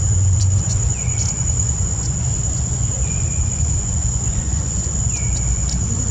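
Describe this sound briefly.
Steady high-pitched insect drone.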